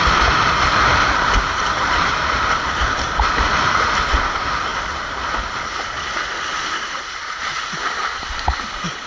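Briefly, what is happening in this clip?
Wind rushing over the microphone and water hissing and slapping under a windsurf board sailing fast through choppy water.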